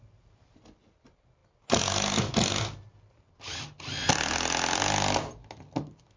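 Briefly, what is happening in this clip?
Cordless drill driver driving screws into a plywood subfloor patch around a toilet flange.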